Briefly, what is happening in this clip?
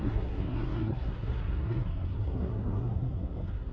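Honda Super Cub C125's single-cylinder four-stroke engine and exhaust running steadily under way.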